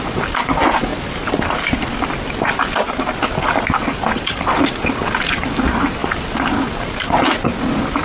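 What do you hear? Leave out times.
Close-up eating sounds of a person slurping and chewing cellophane (glass) noodles in soup: irregular wet smacks and clicks.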